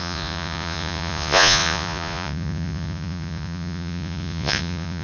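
Putter striking a golf ball off the tee: a sharp click, heard twice about three seconds apart, over a steady low hum.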